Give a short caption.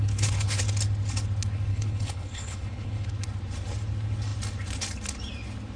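House sparrows feeding at a seed saucer.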